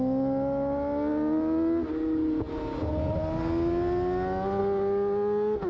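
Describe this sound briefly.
2008 Yamaha R6's inline-four engine through an Akrapovic full race exhaust system, revving hard.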